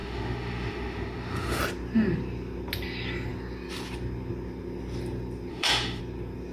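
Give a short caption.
Metal spoon clinking and scraping on a ceramic plate and bowl while eating.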